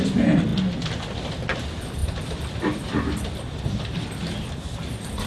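Meeting-room lull: faint murmured voices and a few small knocks and rustles over a low steady room hum.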